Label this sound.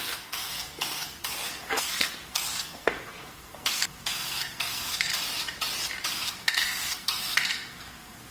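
spray can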